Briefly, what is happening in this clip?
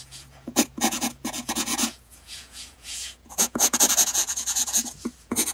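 Pencil sketching on drawing paper: faint, quick scratching strokes in several short runs with brief pauses between them.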